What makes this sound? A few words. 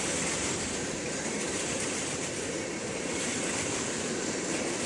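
freight train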